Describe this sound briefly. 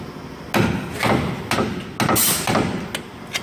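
Several sharp metal clicks and clinks of tools at the clamp.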